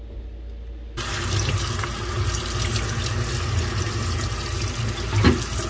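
Kitchen faucet turned on about half a second in, water running steadily into a stainless steel sink and over a maitake mushroom being rinsed. One brief knock near the end.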